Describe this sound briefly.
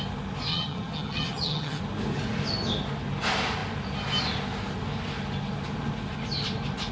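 Zebra finches giving short, high, downward-sliding chirps over a steady low hum.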